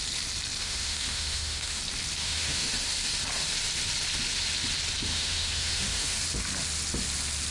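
Sliced onions and garlic sizzling in olive oil in a stainless steel pan while being stirred, with small scrapes and taps of the spoon against the pan. The sizzle grows a little louder about two and a half seconds in.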